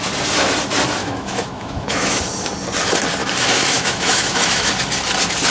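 Paper wrapping rustling and crinkling as hands pull it off a potted succulent. The crackle is quieter around one and a half seconds in and busiest in the second half.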